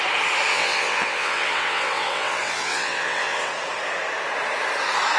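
Engine noise of an aircraft flying overhead: a steady, loud rushing drone that swells again near the end.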